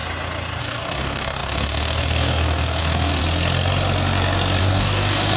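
Mahindra tractor's diesel engine working under load as it pulls a trolley through sand. It revs up about a second in and runs louder and higher from then on.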